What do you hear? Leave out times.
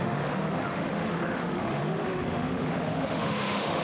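Engines of several winged Modified speedway race cars running hard in a pack, the pitch rising and falling again and again as the cars accelerate down the straights and lift into the turns.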